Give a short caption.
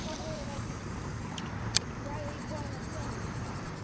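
Steady rushing noise of a flowing river.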